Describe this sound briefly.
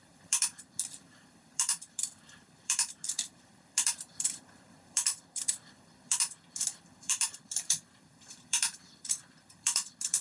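Torque wrench clicking as the main bearing cap bolts of a 6.0 LQ4 block are torqued down in sequence.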